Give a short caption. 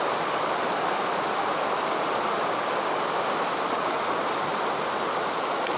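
Steady rush of water running down a wet rock face.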